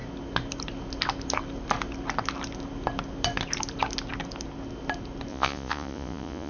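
A spatula stirring and folding a soft butter mixture in a glass bowl: irregular wet squishes and light clicks of the spatula against the glass.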